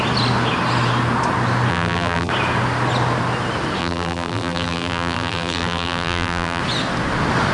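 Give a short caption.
Steady hum of road traffic.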